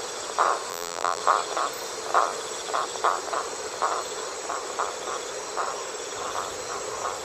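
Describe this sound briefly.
Rainforest insect chorus.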